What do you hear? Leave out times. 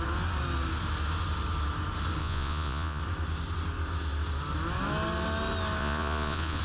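Yamaha snowmobile riding along under power, its engine running over a steady low rumble.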